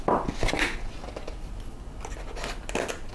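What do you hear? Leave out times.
Dull hobby-knife blade cutting through kit packaging.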